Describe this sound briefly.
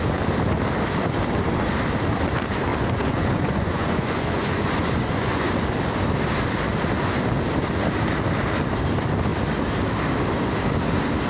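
Steady, loud rush of wind buffeting the microphone held at the window of a moving passenger train, mixed with the train's running noise.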